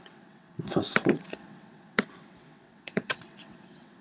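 Sharp, separate clicks from computer keys and mouse being worked: a short burst of clicking about a second in, then single clicks spaced out over the next two seconds.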